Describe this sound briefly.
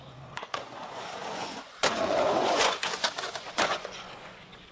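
Skateboard wheels rolling over concrete and paving, broken again and again by sharp clacks of the board striking the ground during tricks.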